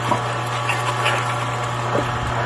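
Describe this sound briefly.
Homemade crank-driven log splitter's drive running with a steady hum, with scattered knocks of split firewood being handled.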